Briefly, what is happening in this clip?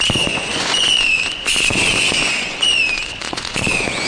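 Fireworks: a continuous shrill whistling from whistlers, wavering around one pitch with short falling swoops, over a dense run of sharp bangs and crackling from firecrackers and salutes.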